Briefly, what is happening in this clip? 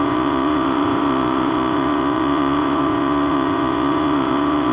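Audio feedback: a steady, unchanging ring of several held tones at once.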